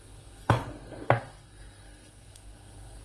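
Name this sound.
dishes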